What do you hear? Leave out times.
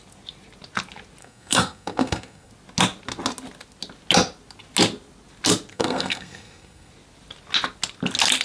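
Clear slime squeezed and folded by hand, giving sharp wet clicks and pops.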